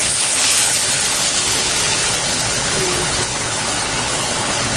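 Hot water poured from a pot into a wok of frying beef, with a steady hissing sizzle. The hiss is brightest about the first second and then eases slightly as the water keeps running in.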